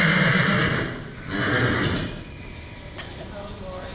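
A horse neighing: a long call falling in pitch that fades about a second in, then a shorter second call.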